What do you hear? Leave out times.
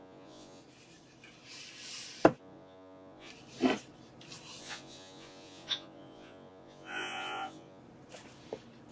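Wooden futon drawer panels being handled during assembly.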